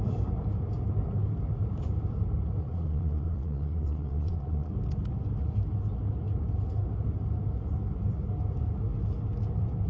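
Tohoku Shinkansen Hayabusa train running along the track, heard inside the passenger cabin: a steady low rumble with a few faint ticks.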